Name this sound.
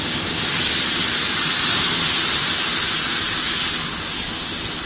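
firework fountain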